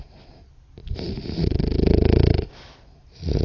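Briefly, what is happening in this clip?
French bulldog snoring hard in its sleep.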